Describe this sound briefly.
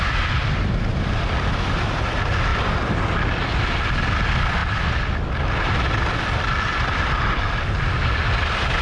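Wind rushing over the microphone and skis hissing and scraping on the snow during a downhill run: a loud, steady rush with a deep rumble that eases briefly now and then.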